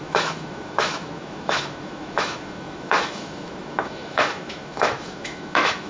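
Kitchen knife dicing soaked dried shiitake mushrooms on a cutting board: about ten sharp taps of the blade striking the board, evenly spaced at roughly three every two seconds.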